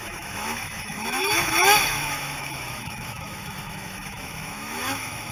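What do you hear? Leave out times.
Snowmobile engine being worked on and off the throttle.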